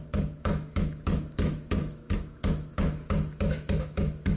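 Metal meat-tenderizing mallet pounding pieces of alligator meat under plastic wrap on a plastic cutting board, a steady run of blows about three a second, flattening the meat thin.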